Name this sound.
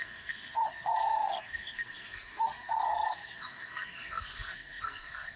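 frog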